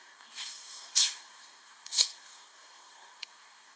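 Handling noise from a handheld camera: three short scuffing rustles, the second, about a second in, the loudest, and a faint click near the end.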